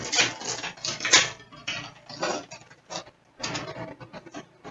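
Hockey card pack wrapper crinkling and rustling in quick, irregular bursts as the pack is handled and torn open. The bursts are busiest in the first second and a half, then sparser.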